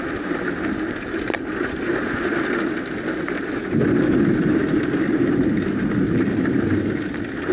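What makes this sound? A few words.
rain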